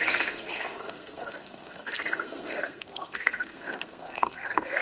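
Wet squishing and clicking of a raw whole chicken being pressed and gripped by hand, in an irregular run of short squelches.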